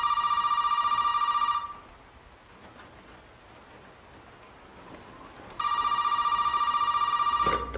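Desk telephone ringing: two rings of about two seconds each, about four seconds apart, each with a fast trill. Near the end a few sharp clicks and a low rumble begin.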